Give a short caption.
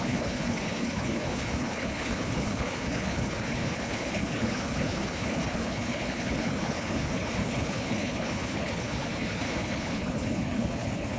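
Steady rush of a rain-swollen stream, a continuous even hiss of flowing water with no distinct splashes or knocks.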